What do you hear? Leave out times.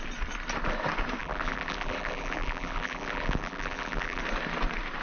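Mountain bike riding over a rough dirt and gravel trail: a steady crunch of tyres with many small clicks and rattles from the bike.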